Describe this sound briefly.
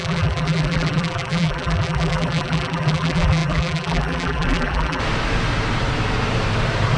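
John Deere 6155R tractor's six-cylinder diesel engine running steadily while pulling a reversible plough, heard from inside the cab.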